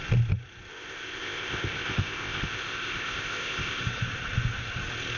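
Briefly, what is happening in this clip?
Go-kart motor running steadily as the kart drives laps, heard from on board.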